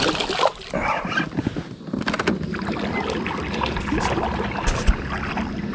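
A hooked bass thrashing and splashing at the water's surface beside the boat, loudest right at the start. It is followed by a steady wash of water noise with scattered small knocks and clicks.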